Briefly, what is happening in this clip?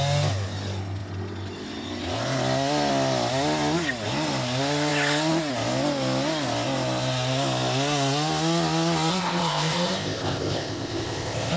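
Stihl two-stroke chainsaw cutting into a western red cedar log, its engine revving up and down as the throttle is worked through each cut.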